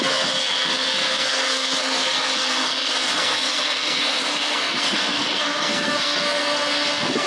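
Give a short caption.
Radio-controlled model speedboats running flat out across the water: a steady motor whine that wavers slightly in pitch, over the hiss of spray.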